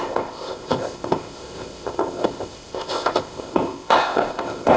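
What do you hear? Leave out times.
Plastic retaining clips in a car's front bumper being worked loose with a small screwdriver.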